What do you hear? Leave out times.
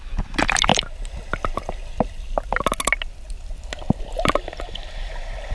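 Sea water heard through a camera held underwater: muffled gurgling and sloshing.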